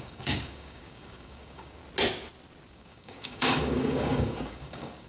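Three sharp taps or knocks, about a second and a half apart, the last followed by about a second of rustling, with a few faint ticks in between.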